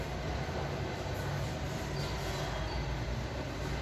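Steady low rumbling background noise with no break or change.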